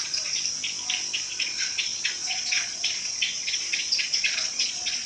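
Cat lapping water from a plastic bowl: faint, quick wet laps, about four or five a second.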